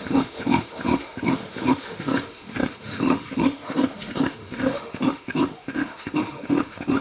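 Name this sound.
sow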